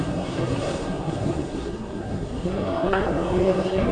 Stephansdom, Wien, Austria - St. Stephen's Cathedral